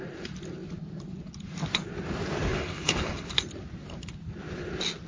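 Scattered faint clicks and scraping as a landing net holding a freshly caught fish is handled on a boat deck. A few sharper clicks come in the middle and near the end.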